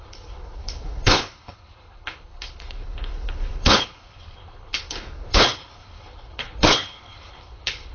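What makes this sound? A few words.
pistol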